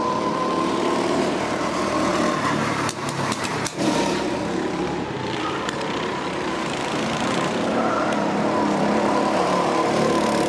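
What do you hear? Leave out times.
Several go-kart engines running at once, their pitches rising and falling as the karts accelerate and slow around the circuit.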